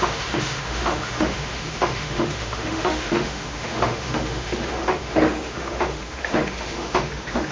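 Wooden spatula stirring chicken pieces through thick, bubbling gravy in a non-stick karahi: wet squelching and scraping strokes about twice a second, over a low steady hum.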